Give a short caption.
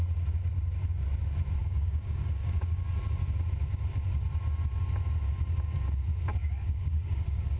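Airflow noise inside the cockpit of an H-36 Dimona motorglider gliding with its engine off and propeller feathered.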